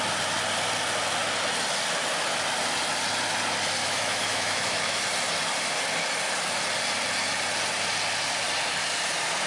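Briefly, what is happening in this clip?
Claas Jaguar 980 self-propelled forage harvester running steadily under load while chopping corn silage, a continuous heavy machine noise.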